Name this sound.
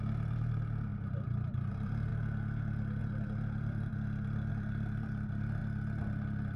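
race car engine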